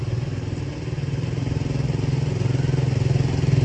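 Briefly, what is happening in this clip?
A motor vehicle engine running, low and evenly pulsing, growing steadily louder.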